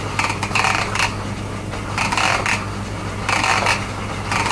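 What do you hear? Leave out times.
Hand-cranked paper automaton running.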